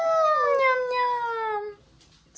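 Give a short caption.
A baby's voice: two long, high drawn-out sounds. The first rises and falls.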